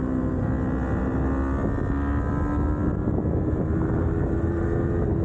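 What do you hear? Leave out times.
Kawasaki Ninja 250R's parallel-twin engine pulling through a series of bends, its note rising and falling gently with the throttle.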